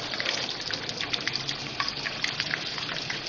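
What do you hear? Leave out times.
Batter-coated surmai (kingfish) fingers frying in hot oil in a pan: a steady sizzle full of quick small crackles and pops.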